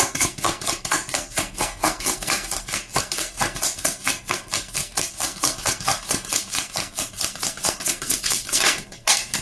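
A tarot deck being overhand-shuffled by hand: a rapid, even run of card slaps and riffles, about five a second, with a louder slap near the end.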